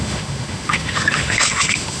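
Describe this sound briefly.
Canoe paddling on calm water.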